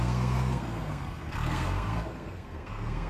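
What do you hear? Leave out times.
JCB 3DX Eco Xpert backhoe loader's diesel engine running.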